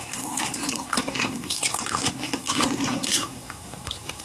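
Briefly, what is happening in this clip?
Close-miked wet chewing and lip-smacking of chewy spicy jjolmyeon noodles and pork cutlet, with many small clicks.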